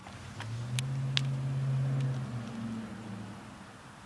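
A motor vehicle passing by: a low engine hum that swells up about half a second in, holds for a couple of seconds and fades away near the end, with a few light clicks early in the rise.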